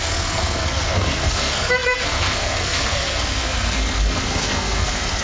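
Car horns honking in heavy city traffic, heard from inside a taxi over the steady rumble of its engine and tyres: a short horn blast at the start and another about one and a half seconds in. A high warbling beep starts near the end.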